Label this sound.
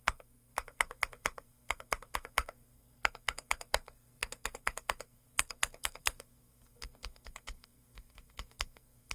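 mechanical keyboard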